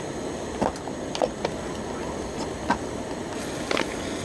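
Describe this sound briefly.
Metal camp cookware clinking and clattering as pots and a cast-iron pan are handled and set on a portable gas stove, with a few later single clinks.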